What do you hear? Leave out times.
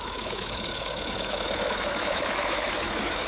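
Live-steam garden-railway model locomotive hauling coaches.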